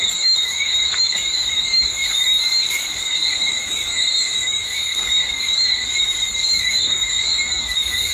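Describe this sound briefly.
Steady high-pitched chorus of insects, several unbroken tones layered together, over a low rumble, with a few faint ticks.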